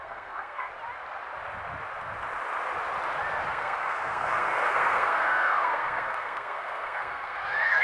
Soundscapes > Urban
Sabado en Praia do Almirante Reis - Madeira, Funchal
Soundscape recording of Rounded Pebble Praia do Almirante Reis - Madeira, Funchal Recorded with a TASCAM DR-40
field-recording, waves, sea, coast, beach, people, madeira